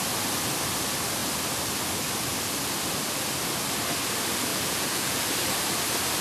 Campus Martius, Detroit, MI, USA - Campus Martius Fountain (Downtown Detroit)
From the center of downtown Detroit comes a recording of the large Campus Martius "Woodward Fountain". I recorded this on a muggy late June evening in 2014 on a Tascam DR-07. You can hear variations in how the water is being shot into the air and falling back and then over the edge, as well as some nice urban ambiance.